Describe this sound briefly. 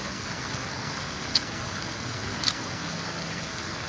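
Steady rain falling, an even hiss, with a dozen or so short, sharp high ticks at irregular intervals.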